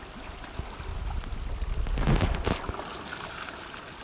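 Water gushing out of the end of a 1¼-inch PVC pipe and splashing onto the rocky creek bed, over a low rumble, with a few sharp knocks about halfway through.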